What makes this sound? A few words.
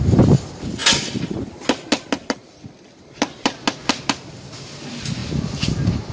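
knocking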